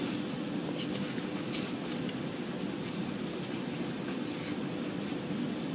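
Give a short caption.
Trading cards being handled by hand: soft slides and light clicks as cards are flipped, fanned and shifted between stacks.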